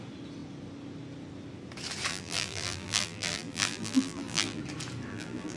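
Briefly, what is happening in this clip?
Dry leaves crackling and crunching as a toddler crumples them and presses and pushes them along concrete, in two stretches of rapid crackles.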